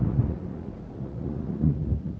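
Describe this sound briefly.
Deep rolling rumble over a steady hiss, coming in suddenly and slowly dying away.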